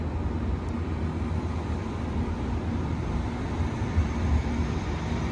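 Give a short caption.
JR Kyushu 883 series electric train standing at the platform.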